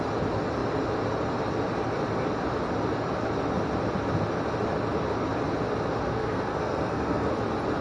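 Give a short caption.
Steady cabin noise of an ATR 42-500's twin turboprops in the cockpit: a droning propeller hum over a rushing hiss.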